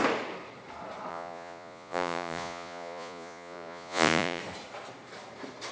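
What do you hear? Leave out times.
Bowling alley sounds: a series of heavy thuds and crashes from bowling balls and pins, each echoing through the hall. There are about four impacts.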